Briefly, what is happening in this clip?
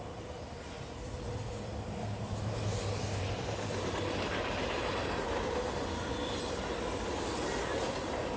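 Freight cars rolling past close by at speed: a steady, loud rumble and clatter of steel wheels on the rails.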